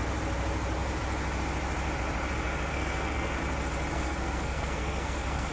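2021 Aprilia Tuono V4 Factory's V4 engine idling steadily just after a cold start, having sat unstarted for some time.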